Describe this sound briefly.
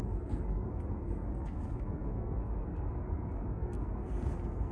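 Outdoor riverside ambience.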